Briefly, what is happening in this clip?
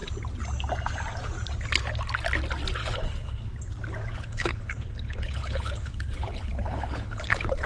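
Kayak paddle strokes in river water: irregular splashes and water trickling off the paddle, over a low steady rumble.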